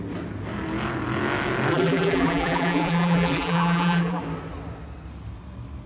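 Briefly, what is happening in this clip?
Monster truck's supercharged V8 engine revving hard.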